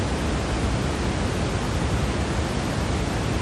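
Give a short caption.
Steady pink noise: an even, unchanging hiss weighted toward the low end, with no variation.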